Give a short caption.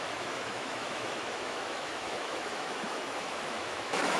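Steady rush of flowing river water.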